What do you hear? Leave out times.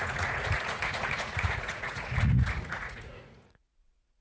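Audience applause in a lecture hall.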